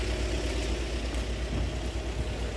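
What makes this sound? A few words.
car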